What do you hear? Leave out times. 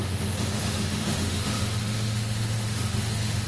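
Diesel locomotive engines running steadily with a deep, even drone.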